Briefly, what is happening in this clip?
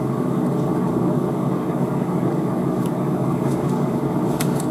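Clear plastic food pack being handled and opened.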